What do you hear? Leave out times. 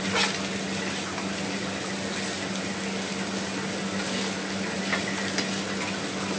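Plastic spatula stirring poha in a nonstick frying pan on a gas stove, over a steady frying hiss, with a few light clicks of the spatula against the pan.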